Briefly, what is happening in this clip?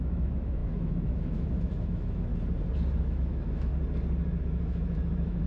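Inside a standing LVS-86K tram.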